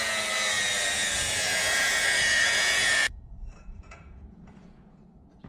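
Abrasive chop saw cutting through a metal exhaust header pipe, a loud grinding whine whose pitch sinks slowly as the wheel bites; it stops abruptly a little before three and a half seconds in. After that, only faint clicks and taps as the cut pipe is handled and fitted to the minibike frame.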